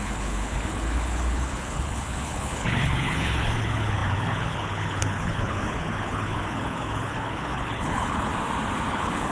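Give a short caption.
City street traffic: cars passing and pulling away from a junction, their engine and tyre noise swelling and fading, with one engine rising in pitch as it accelerates.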